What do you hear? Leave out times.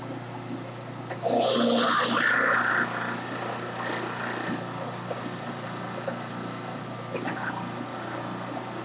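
Electric juicer running with a steady motor hum as pieces of fennel and cucumber are fed through it.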